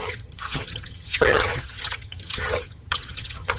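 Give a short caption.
A plastic bag of frozen mixed vegetables crinkling.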